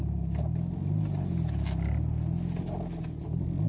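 A 2003 Dodge Neon SX's 2.0-litre four-cylinder engine, fitted with a custom exhaust pipe, accelerating hard from a takeoff, heard inside the cabin with the windows up. The engine note climbs, drops back once about two and a half seconds in, then climbs steeply again.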